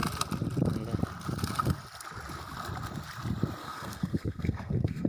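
Water splashing and sloshing as a person wades through knee-deep river shallows carrying a net bag of fish, with wind buffeting the microphone.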